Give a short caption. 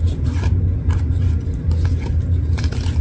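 Hockey trading cards being slid and flipped through by hand: faint, irregular clicks and rustles of card stock, over a steady low hum.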